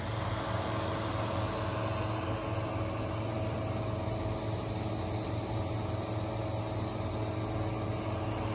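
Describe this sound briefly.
Engine-driven inflator fan running steadily, blowing cold air into a hot air balloon envelope on the ground: a constant engine drone with a steady hum.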